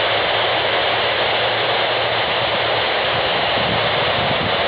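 Steady hiss of FM radio static from an amateur radio receiver tuned to the AO-91 (Fox-1B) satellite downlink while no one is transmitting through it.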